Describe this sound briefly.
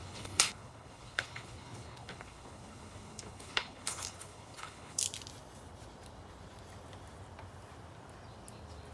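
Scattered small clicks and taps as a two-stroke oil injection pump and its oil line are worked loose by hand and pulled from the engine case, over a low steady hum.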